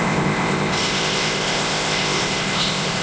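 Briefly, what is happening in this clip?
New York City subway train in an underground station: a steady hum and rumble of train equipment and rolling stock.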